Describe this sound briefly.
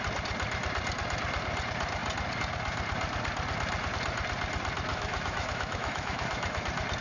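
Single-cylinder Yanmar diesel engine of a Quick G1000 two-wheel hand tractor running steadily with a rapid, even firing beat, under load as it drags a leveling board through paddy mud.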